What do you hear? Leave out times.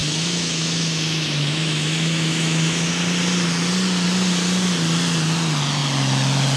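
Turbocharged diesel engine of a John Deere 4430 super farm pulling tractor at full power dragging a weight sled. The note holds steady.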